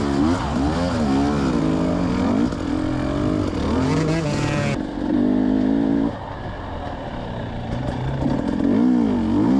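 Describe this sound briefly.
KTM 250 EXC two-stroke dirt-bike engine revving up and down without pause as the throttle is worked on a rough, steep trail climb.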